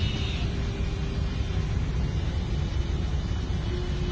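Steady low rumble of engines from the jammed traffic and the diesel locomotive creeping through the level crossing. A high horn note dies away in the first half second.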